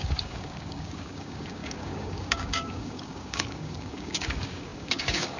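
Spoon stirring in a three-legged cast iron pot, with a few sharp clinks of the spoon against the pot over a low steady rumble.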